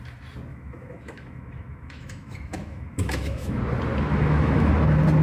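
A few light clicks and handling knocks, then about three seconds in, city street traffic comes up and grows steadily louder, with a low hum from passing vehicles rising toward the end.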